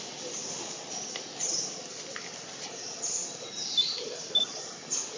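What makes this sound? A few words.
forest ambience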